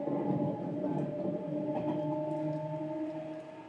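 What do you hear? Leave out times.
Seibu 2000 series electric train running.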